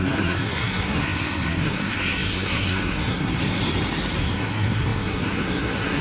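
Moving car heard from inside the cabin: a steady low rumble of engine and road noise.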